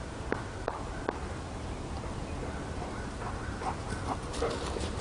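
Three sharp clicks in quick succession, about half a second apart. Then, from about three and a half seconds in, faint soft patter as a dog runs across grass toward the camera.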